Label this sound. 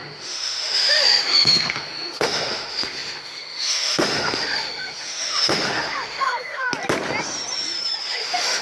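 fireworks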